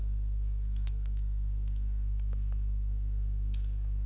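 Steady low electrical hum in the recording, with a few faint computer mouse and keyboard clicks; the sharpest click comes about a second in.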